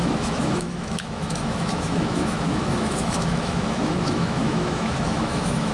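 Small wooden puzzle pieces clicking and sliding against each other as they are fitted together by hand, with two sharper clicks about half a second in, over a steady room hum.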